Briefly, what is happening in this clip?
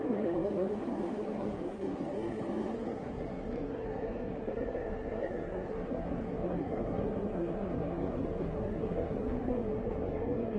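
Interior running sound of a Tokyu 5080-series electric subway train with a Toshiba IEGT-VVVF inverter, travelling through a tunnel: a steady rumble of wheels on rail.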